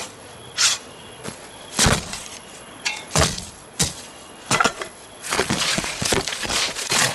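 Spade digging into grave soil: a run of sharp thunks, some trailing into a short scrape, at uneven intervals of roughly a second.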